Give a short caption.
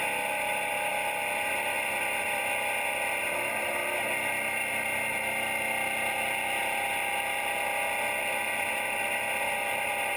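Suzuki DL650 V-Strom's V-twin engine running steadily at cruising speed, heard up close from the engine guard.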